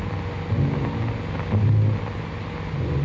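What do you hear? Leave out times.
Orchestral film score of low, sombre sustained notes over the steady hiss of an old optical soundtrack.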